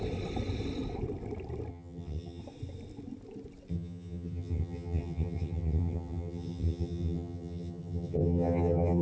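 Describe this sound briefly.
Scuba diver breathing through a regulator underwater.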